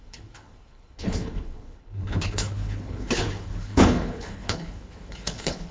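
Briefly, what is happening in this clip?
Schindler hydraulic elevator's door and car mechanism clicking and knocking repeatedly.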